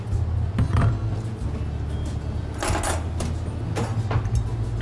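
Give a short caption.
Lemon juice being poured into chicken shawarma marinade, splashing and dripping.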